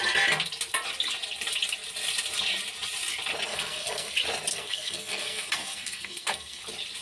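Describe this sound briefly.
Sliced onions dropped into hot oil in a steel kadhai, shallow-frying.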